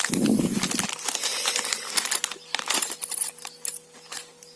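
Small clear zip-lock plastic bag crinkling as it is handled and opened, with a dull bump about half a second in; the crinkling dies down near the end.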